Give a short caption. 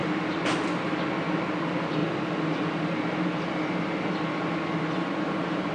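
Steady mechanical hum of running machinery.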